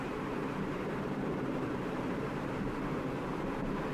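Steady background noise, an even hum and hiss that does not change.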